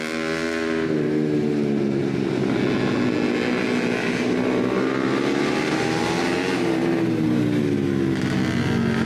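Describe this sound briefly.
Race motorcycle engines revving hard.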